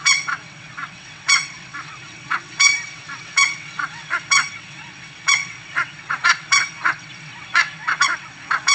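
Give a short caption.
Ross's geese calling.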